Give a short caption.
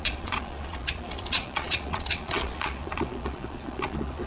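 Quick, irregular runs of small plastic clicks and taps as toy vegetable pieces are handled and pushed around in a plastic toy sink.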